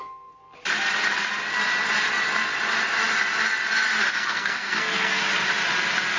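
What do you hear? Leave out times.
Electric blender grinding shallots, garlic and other spices with a little water into a rendang spice paste.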